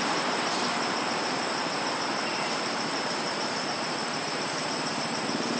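Steady outdoor ambience: an even hiss with a constant high-pitched insect drone.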